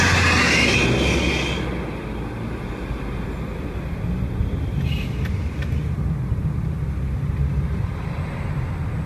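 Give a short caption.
City street traffic with a steady low rumble.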